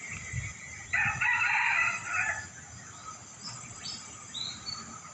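A rooster crows once, about a second in, the call lasting over a second. A few short high bird chirps follow later, over a steady high-pitched background hiss.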